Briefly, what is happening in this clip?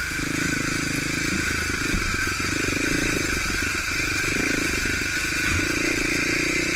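Dirt bike engine running at trail speed, the throttle opening and closing over and over, with a few knocks and rattles from the bike over the rough ground.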